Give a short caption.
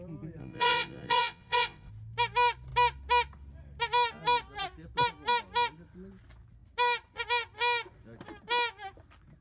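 Plastic party horn blown in honking toots at a single steady pitch.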